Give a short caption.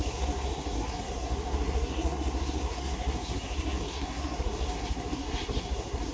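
Diesel locomotive of a grain hopper train idling, a steady low rumble with a constant hum, while short high chirps come and go over it.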